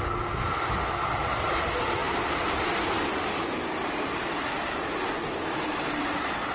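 JR Central 313 series electric train passing the platform at speed: a steady rush of wheel and rail noise with a steady high whine.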